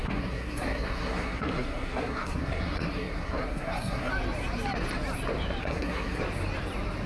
Birdsong, Voice conversations between elderly, Many tourists and residents to enter the park, Binaural recording, Zoom H6+ Soundman OKM II